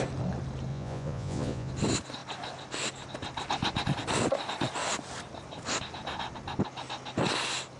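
English bulldog breathing noisily with its face up against the microphone, in irregular breaths, the loudest about four seconds in and again about seven seconds in.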